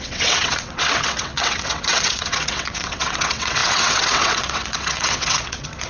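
Clear plastic packaging bag crinkling and rustling in the hands as a small glass teacup is pulled out of it, in irregular crackles that are loudest about three and a half seconds in.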